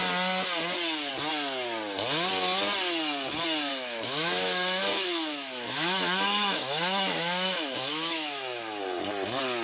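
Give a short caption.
Two-stroke chainsaw limbing branches from a felled cashew tree.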